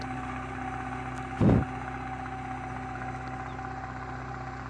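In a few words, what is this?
tractor engine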